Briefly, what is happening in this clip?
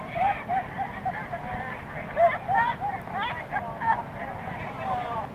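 Passengers on a moving tour bus chattering and laughing over one another, with the bus's low engine and road rumble underneath, as heard on a lap-held cassette recorder.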